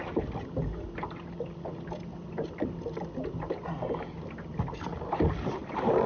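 Scattered light knocks and clatter in a small fishing boat on the water, with a heavier knock near the end.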